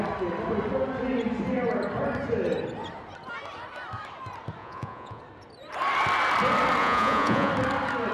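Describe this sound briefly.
Basketball game sound in a large hall: a ball bouncing on the hardwood court with short knocks throughout, under a wash of indistinct crowd and player voices. The loudness jumps up and down abruptly several times.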